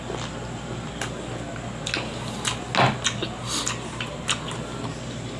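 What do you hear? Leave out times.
Kitchen scissors snipping pieces of pig intestine.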